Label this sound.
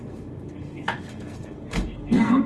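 cough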